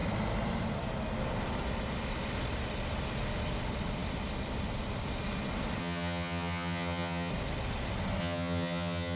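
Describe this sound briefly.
Heavy diesel engine of a Kenworth T800 quad-axle dump truck running steadily.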